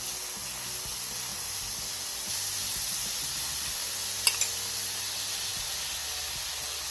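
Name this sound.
frying pan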